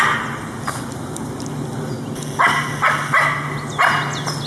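Small dog barking in short, sharp barks: one just after the start, then four in quick succession from about two and a half to four seconds in.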